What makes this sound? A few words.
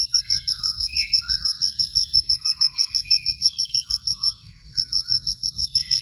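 insects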